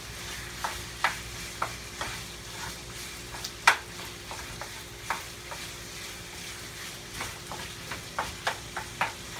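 Diced chicken sizzling as it browns in a skillet over medium-high heat, while a wooden spoon stirs it and knocks against the pan in scattered clicks, the loudest about three and a half seconds in.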